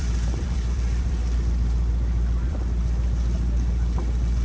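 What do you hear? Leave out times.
Passenger ferry's engine running steadily under way, a deep constant drone, with wind buffeting the microphone and the hiss of water along the hull.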